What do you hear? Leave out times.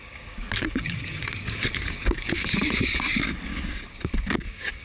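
Underwater sound picked up through a camera housing.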